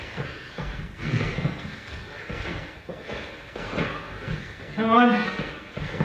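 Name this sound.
heavy breathing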